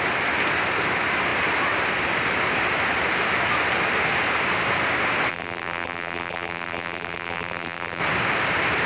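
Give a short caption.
Heavy rain pouring down steadily, an even hiss that holds at the same strength with no let-up and no thunder.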